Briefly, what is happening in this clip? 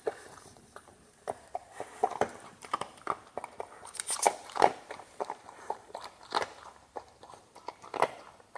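Dog crunching dry kibble as it noses through a fleece snuffle mat, with irregular crunches and clicks.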